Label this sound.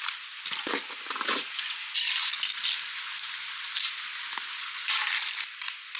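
gravel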